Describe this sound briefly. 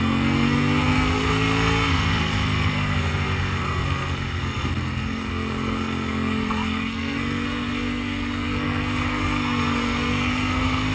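Aprilia Tuono motorcycle's 60-degree V-twin engine pulling hard through a run of curves.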